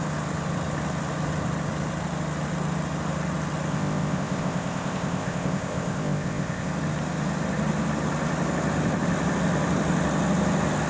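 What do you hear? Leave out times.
Greek OSE MAN 2000-series diesel multiple unit standing at a platform with its diesel engines idling, a steady low hum that gradually gets a little louder.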